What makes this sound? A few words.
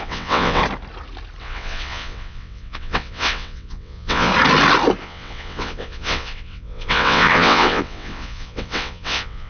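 shovel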